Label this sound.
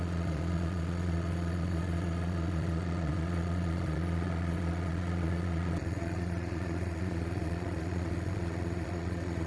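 washing machine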